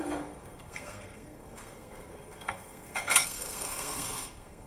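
Light clicks and knocks of hand tools and parts at an engine assembly bench, with a short hiss lasting just over a second about three seconds in.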